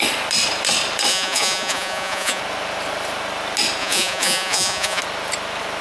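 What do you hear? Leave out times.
Claw hammer tapping a caulking iron to drive tow into the seam between logs of a log wall, the secondary packing of the caulking. The light, sharp strikes come in short quick runs with pauses between them.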